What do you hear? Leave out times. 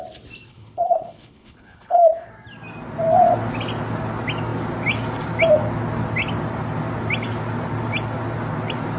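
A turkey hen's short, repeated low clucking calls.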